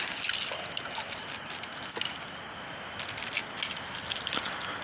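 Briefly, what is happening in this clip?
Water splashing and sloshing around a caught striped bass as it is held in the shallows and released by hand.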